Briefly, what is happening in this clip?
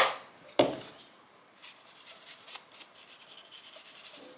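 A small stiff brush scrubbing dirt out of the grooves of an Stgw. 57 rifle's pistol grip in a run of quick strokes.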